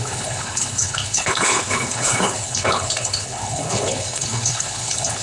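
Spinach-and-potato pakora batter dropped by hand into hot oil in a kadhai, sizzling steadily with scattered crackles as the pieces fry.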